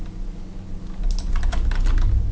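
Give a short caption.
Typing on a computer keyboard: a few scattered keystrokes.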